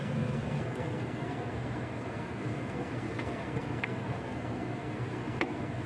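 Steady low mechanical hum, like a fan or air-conditioning unit running, with a couple of faint clicks near the end.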